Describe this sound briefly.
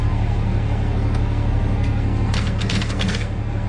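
A small garden tractor's engine idling steadily.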